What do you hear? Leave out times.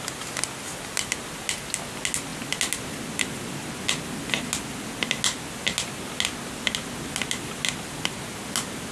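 Long natural fingernails tapping on the matte grey back of a new hair brush.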